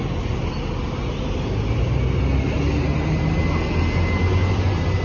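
A diesel city bus passing close by, its engine a low rumble that grows louder in the middle and then eases, with a faint steady high whine in the second half.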